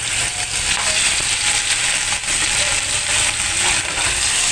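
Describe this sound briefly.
Fish steaks rubbed with salt and turmeric frying in hot mustard oil in a nonstick pan: a steady dense sizzle with continual crackling and pops of spitting oil.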